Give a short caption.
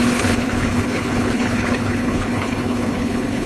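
Spicy sea eel stir-fry bubbling and simmering in a frying pan over a steady low hum, the sound changing character at a few points.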